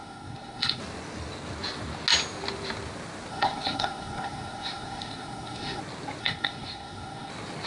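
A handful of sharp plastic clicks and taps from an oil bottle and its nozzle seated in a vacuum pump's oil-fill port while oil is squeezed in, the loudest about two seconds in, over a quiet room.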